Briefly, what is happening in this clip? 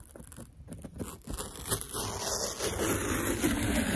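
Cardboard shipping box being handled and worked open: a few light taps.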